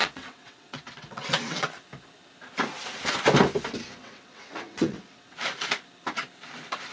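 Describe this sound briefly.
Cardboard packing box being opened and handled: flaps and inner cardboard pieces scraping, rustling and knocking in irregular bursts.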